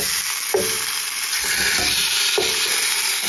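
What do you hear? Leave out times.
Fish fillets sizzling as they fry in oil in a pan, with scattered short clicks and knocks of a utensil against the pan. The sizzle cuts off and restarts a few times.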